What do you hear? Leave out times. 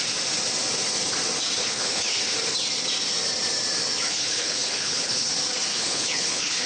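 Automatic wafer biscuit production line running: steady, loud machine noise dominated by a high hiss, with a few faint squeaks now and then.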